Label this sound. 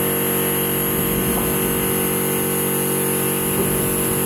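cable blowing machine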